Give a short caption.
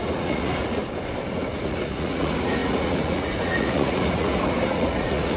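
Long train of steel coal hopper wagons rolling past: a steady rumble and clatter of wheels on rail joints, with a faint high wheel squeal on the curve.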